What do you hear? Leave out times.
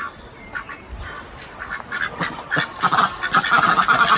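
White domestic ducks quacking.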